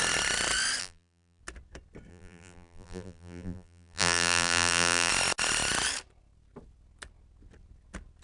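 Handheld power tool with a socket spinning nuts off a hub, running in whining bursts of about two seconds: one ending a second in, another around halfway, and a third starting near the end. Light clinks of metal between the bursts.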